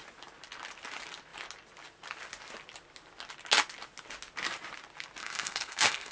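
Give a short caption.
Plastic packets of sheet face masks crinkling as hands shuffle and sort through them. There are irregular rustles throughout.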